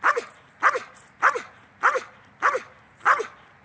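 Dog barking at a protection-training helper in a bite suit: a steady, even run of sharp barks, about seven in four seconds. This is guarding barking in bite-work training.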